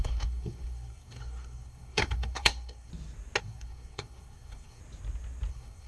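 Irregular light clicks and taps of an LCD panel and its sheet-metal frame being handled and pressed together by hand. The sharpest clicks come a little past two seconds in and again past three and a half seconds.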